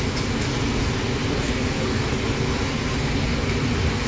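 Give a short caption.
City bus engine running with a steady low rumble, heard from inside the passenger cabin.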